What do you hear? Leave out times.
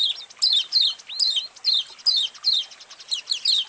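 A colony of kecial kuning white-eyes chirping together: rapid, high, short chirps in quick clusters with brief pauses, many birds overlapping.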